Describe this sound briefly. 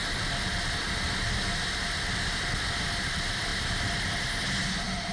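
Motorcycle underway at road speed: a loud, steady rush of wind over the microphone with the engine running underneath.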